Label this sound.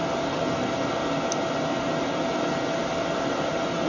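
machine hum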